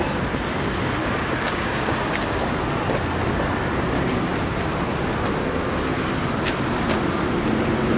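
Steady outdoor city background noise: an even low rumble with a few faint high ticks.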